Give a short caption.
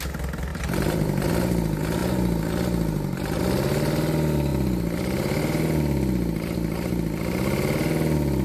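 Mitsubishi 4D31 four-cylinder diesel engine running bare on the ground. It idles steadily.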